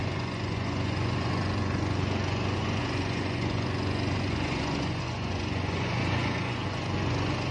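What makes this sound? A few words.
motor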